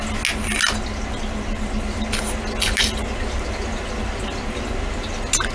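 Light clicks and taps of hand work at a craft table: two close together about half a second in, one about three seconds in and a faint one near the end, over a low steady hum.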